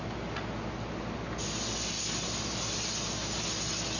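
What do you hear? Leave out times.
Airbrush spraying paint.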